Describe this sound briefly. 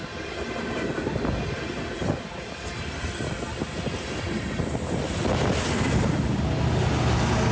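Freight train tank cars rolling past close by, their steel wheels clacking over the rail joints with a faint wheel squeal.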